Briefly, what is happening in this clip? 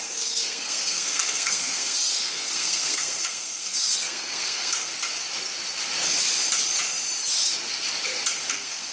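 Automatic bottle-packing machine running: pusher arms and chain conveyors clatter with repeated sharp knocks over a steady hiss.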